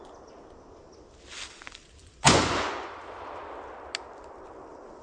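A single shotgun shot about two and a half seconds in, ringing off for about half a second, fired at a squirrel running in the trees.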